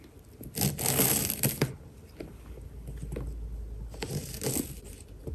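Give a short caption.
Fabric ribbon being pulled loose from a cardboard gift box.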